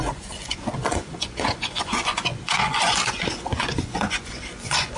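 Cardstock and paper being handled: irregular rustles, slides and light taps of card as a small tag and card flaps are moved, with the sharpest tap about two and a half seconds in.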